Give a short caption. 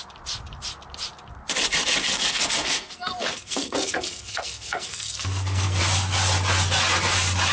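A small stiff hand brush scrubbing a pickup's tailgate and bed-liner edges.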